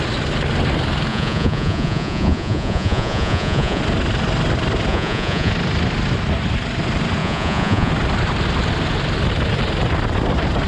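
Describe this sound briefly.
Sodi RT8 rental kart's 390cc four-stroke single-cylinder engine running hard at close range on a lap.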